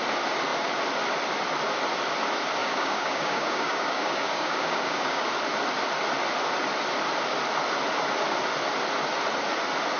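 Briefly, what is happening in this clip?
Steady rushing of flowing water, an even noise with no breaks or separate events.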